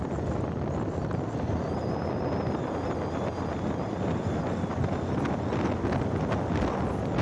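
Steady wind rushing over the microphone of a motorcycle riding at speed, with the engine and road noise running beneath.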